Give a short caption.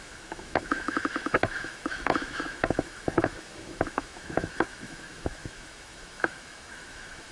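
Footsteps and gear of a player moving over a dirt and rubble floor.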